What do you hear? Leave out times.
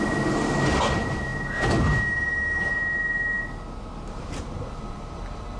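Stockholm metro train's sliding doors closing.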